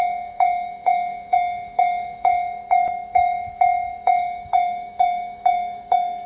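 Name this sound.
level crossing bell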